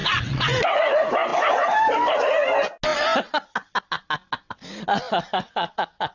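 A dog whining and yelping in wavering cries, then, after a brief break, letting out a rapid run of short yips, about five or six a second.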